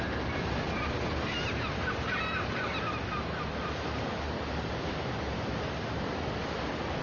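Steady wash of sea surf, with some wind on the microphone; a few faint high calls come through between about one and two and a half seconds in.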